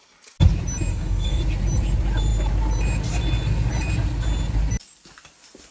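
Steady low rumble of a car heard from inside the cabin, with a few faint short high beeps over it; it starts abruptly just under a second in and cuts off abruptly about four seconds later.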